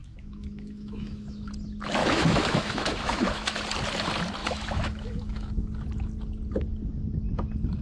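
A hooked catfish thrashing and splashing at the surface beside a kayak, from about one and a half seconds in for about three seconds. A steady low hum runs under it.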